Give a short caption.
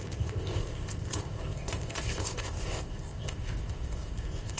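Impressed tortoise feeding: scattered crisp clicks and crunches as it bites and tears at stringy food.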